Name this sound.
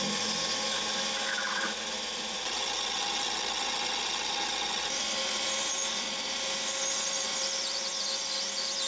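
lathe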